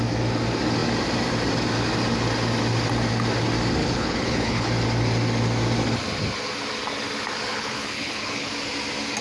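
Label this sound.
fan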